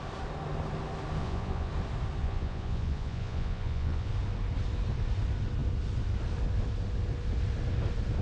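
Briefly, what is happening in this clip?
Wind buffeting the microphone on a moving boat: a continuous low rumble, with a steady low hum underneath.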